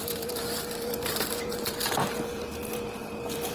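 Handling noise from a fabric carry bag, its strap and plastic oxygen tubing being moved about: rustling and light clicks, with one sharper knock a little before two seconds in. A faint steady hum runs underneath.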